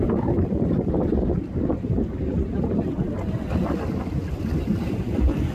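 Strong wind buffeting the microphone with a low, fluttering rumble, over the wash of choppy sea.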